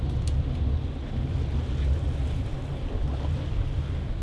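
Strong wind buffeting the microphone on a boat at sea, a heavy steady rumble with the wash of the sea beneath it. One short click about half a second in.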